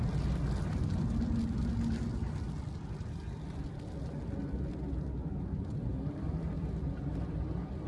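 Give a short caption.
Time-attack car's engine running hard on a lap.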